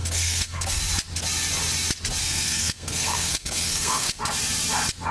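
Air pump forcing air into a reverse osmosis tank's rubber bladder in quick repeated strokes, each a hiss of air, just under two a second, stopping about five seconds in.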